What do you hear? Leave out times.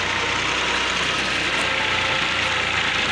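An engine idling steadily, a low even hum under a steady hiss.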